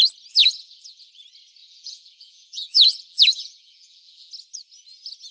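Birds twittering, high and continuous, with two pairs of loud, sharp downward-sweeping chirps, one pair near the start and another about two and a half seconds in.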